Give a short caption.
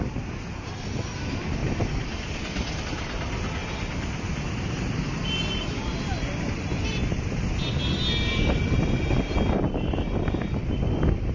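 Busy street traffic of motorbikes and auto-rickshaws.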